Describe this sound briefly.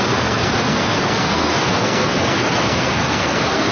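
Virgin Creek Falls' whitewater rushing down through a rocky gorge: a steady wash of water noise.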